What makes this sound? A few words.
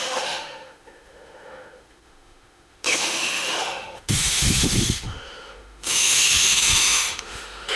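breathing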